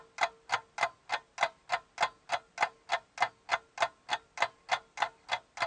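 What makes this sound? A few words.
ticking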